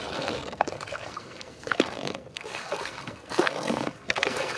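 Oars of an inflatable dinghy being rowed: water swishing and splashing with each stroke, about one stroke every two seconds, with a few light knocks from the oars.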